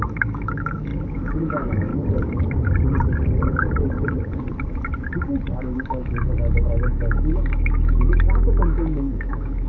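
Flowing stream water heard underwater through a submerged GoPro: a low rumbling flow with many small ticks and crackles, swelling louder between about five and a half and eight and a half seconds in.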